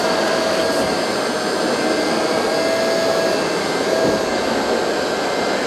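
Hydraulic pump of a radio-controlled Liebherr 924 wheeled excavator model whining in three short spells as the boom and log grapple are worked, over the steady hum of a crowded hall.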